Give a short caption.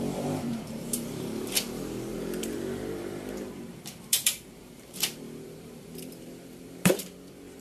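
Irregular clicks, taps and plastic snaps from handling an LED TV's backlight assembly by hand and with a screwdriver, as the reflector and diffuser sheets are worked loose.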